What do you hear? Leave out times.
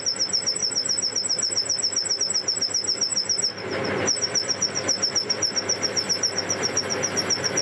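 Metal lathe parting off a turned bush, the parting tool squealing with a high, rapidly pulsing chatter over the steady run of the lathe.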